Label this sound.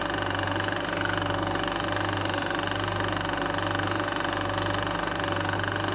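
machine hum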